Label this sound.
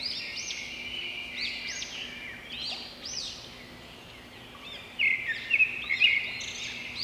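birds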